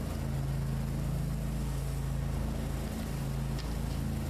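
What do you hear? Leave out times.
Engine-driven pressure washer running steadily, with water hissing from a rotary flat surface cleaner being pushed over concrete.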